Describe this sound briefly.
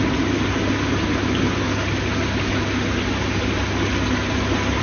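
Artesian Spas Dove Canyon hot tub with its seven jet pumps running and all jets on: water churning steadily over a constant low pump-motor hum.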